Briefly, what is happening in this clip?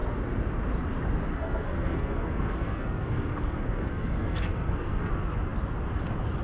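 Outdoor city ambience: a steady low rumble of distant road traffic, with faint, scattered bird chirps.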